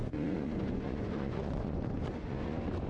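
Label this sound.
dirt bike engine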